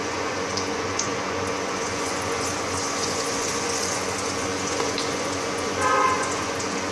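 Breaded cutlets deep-frying in a pan of hot oil: a steady sizzle with scattered small crackles. About six seconds in, a brief pitched sound rises over it.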